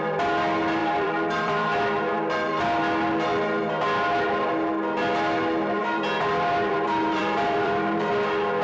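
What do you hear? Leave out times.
Church bells cast by the Causard foundry of Colmar, swinging and ringing together in a full peal, heard close up inside the belfry. The strikes overlap continuously, loud and steady, leaving a dense, sustained ring.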